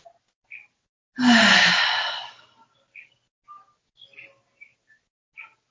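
A woman's long, breathy sigh, starting about one and a half seconds in and lasting about a second, her voice falling in pitch as she exhales. Faint small rustles and ticks follow.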